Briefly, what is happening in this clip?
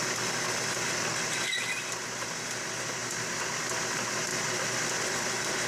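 Logan metal lathe running under power.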